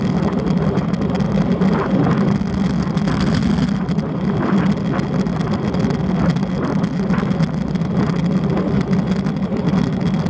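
Steady wind rush over the microphone of a Shimano Sportcam action camera on a moving road bike, mixed with the hum of tyres on the road.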